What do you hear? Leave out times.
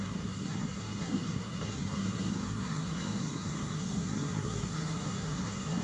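JCB 3DX Super backhoe loader's diesel engine running steadily as the machine pushes soil with its front loader bucket, growing louder as it comes closer.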